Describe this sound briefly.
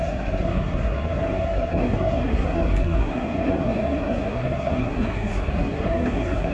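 Interior of a Luas Green Line tram running at speed between stops: a steady rumble of the wheels on the rails with a constant whine.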